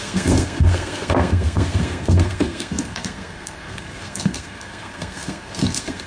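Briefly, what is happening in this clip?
Tools and parts being handled.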